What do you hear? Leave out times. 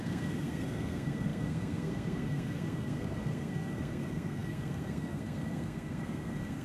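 Steady cabin noise of an Airbus A380 under way, a low rumble of its Rolls-Royce Trent 900 engines and airflow heard from inside the cabin, with a faint steady high whine.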